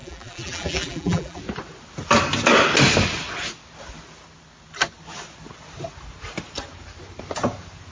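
A quick cluster of loud clunks and knocks about two and a half seconds in, like a door or drawer being shut, with scattered clicks and handling rustle before and after.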